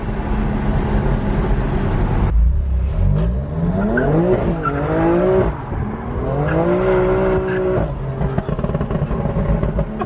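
BMW M2 Competition's S55 twin-turbo inline-six, with its secondary catalytic converters deleted, heard from inside the cabin under acceleration. The engine pitch climbs and falls back several times as it pulls through the gears, then settles to a steady cruise near the end.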